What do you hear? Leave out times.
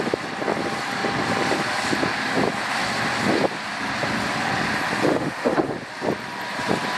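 Dump truck's diesel engine running as it tips and unloads soil, with many short knocks and clanks scattered throughout.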